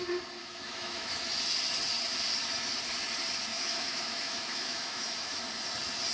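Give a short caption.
LMS Black 5 two-cylinder 4-6-0 steam locomotive moving slowly with its cylinder drain cocks open, giving a steady hiss of steam.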